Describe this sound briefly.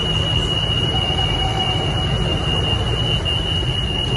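MRT door-closing warning tone from the platform screen doors and train doors.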